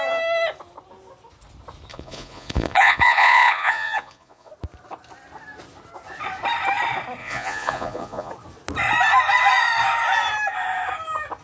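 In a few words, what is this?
rooster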